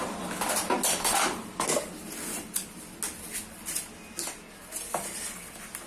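Handling noise on a workbench: a quick cluster of knocks and clacks, loudest about a second in, as the metal charger casing is set down, then lighter scattered clicks as wiring inside the open charger is handled.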